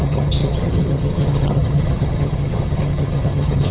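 Room noise in a conference hall: a low, uneven rumble of movement and shuffling, with two short sharp clicks, about half a second in and near the middle.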